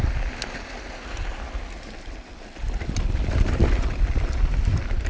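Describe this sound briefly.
Mountain bike riding down a dirt and gravel trail: tyres crunching over loose gravel with frequent small clicks and rattles from the bike, and wind buffeting the action-camera microphone.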